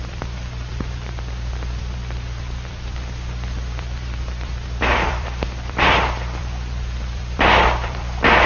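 Handgun fired in two quick two-shot bursts: a pair of shots about four and a half seconds in and another pair about two and a half seconds later, each pair about a second apart. Under them runs the steady hum and hiss of an old film soundtrack.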